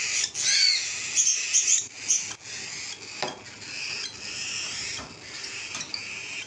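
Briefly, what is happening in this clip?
Cockatiels chirping and chattering, many short rising calls over a constant background chatter, with beaks clicking against a plastic feeder bowl and cage wire.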